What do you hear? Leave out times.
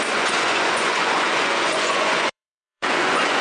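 Conveyor machinery on a vegetable packing line running steadily, with a continuous clattering rumble of rollers, belts and crates.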